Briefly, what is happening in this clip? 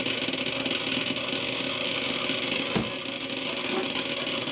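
Drain-cleaning machine running steadily while clearing a plugged kitchen-sink drain, with a few sharp knocks along the way.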